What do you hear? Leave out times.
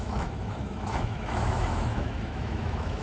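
MAN 26.414 dump truck's diesel engine running.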